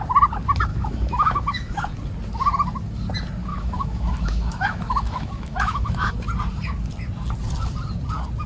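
A flock of Muscovy ducks giving many short, soft calls again and again, over a steady low background rumble, with a brief scuffing sound near the end.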